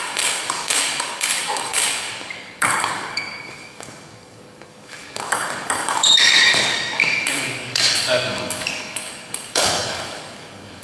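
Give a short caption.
Table tennis rallies: the ball clicking back and forth off bats and table, each hit ringing on in the echoing hall.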